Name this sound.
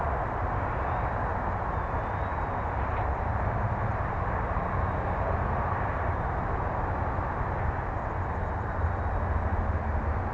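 RC plane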